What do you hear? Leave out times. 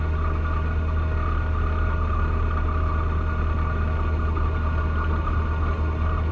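John Deere 1025R tractor's three-cylinder diesel running steadily under load while its front-mounted 54-inch snow blower throws snow, a high whine over the engine's low drone.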